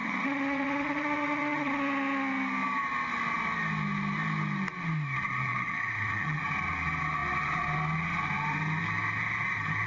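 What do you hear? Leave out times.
Car cross buggy's motorcycle-derived engine heard from onboard, revs climbing and falling again and again through corners and gear changes, over steady road and wind noise.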